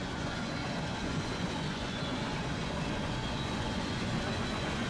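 Empty coal cars of a Union Pacific coal train rolling past at speed: the steady noise of steel wheels running on the rails, with a faint high whine above it.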